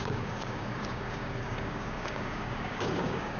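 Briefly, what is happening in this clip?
Basketball bouncing on a concrete driveway.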